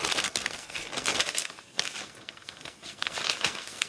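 Paper takeout bag rustling and crinkling as it is handled and opened. The sound comes in several bursts with short lulls between them.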